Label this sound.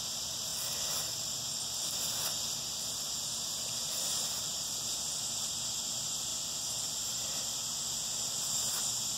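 insects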